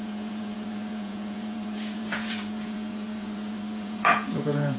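A single sharp knock a little after four seconds in, from a plastic serving spoon against a glass baking dish, over a steady low hum. A fainter scrape comes about two seconds in.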